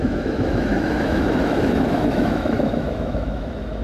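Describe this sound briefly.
Brussels tram 7820, a PCC-type car, passing close by on its rails.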